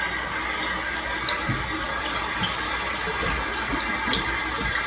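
Bathroom tap running a steady stream into a sink, the water splashing onto a cat sitting in the basin, with scattered small splashes and drips.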